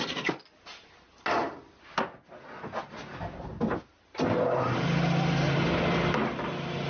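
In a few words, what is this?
handsaw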